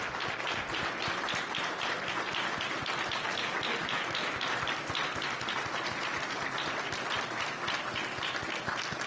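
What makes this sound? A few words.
audience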